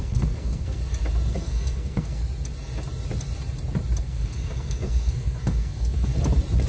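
A car driving on wet city streets, heard from inside the cabin: a steady low rumble of engine and tyres, with faint light ticks scattered throughout.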